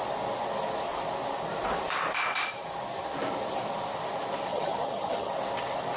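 Electric countertop blender running steadily, mixing crepe batter. About one and a half seconds in there is a short clatter of three or four knocks, like dishes or utensils.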